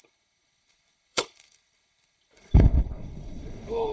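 A GAT spring-air toy gun firing a cork: a single sharp pop about one and a half seconds in. A loud low rumbling noise sets in abruptly near the end.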